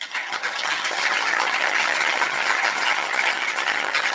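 Audience applauding, many hands clapping at once. The clapping builds up within the first second and then holds steady.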